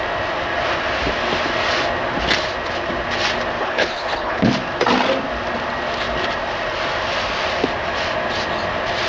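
A steady background hum, with a few short scrapes and taps of trowel and gloved hand working cement mortar onto the mesh-reinforced bin wall, the loudest about four and a half seconds in.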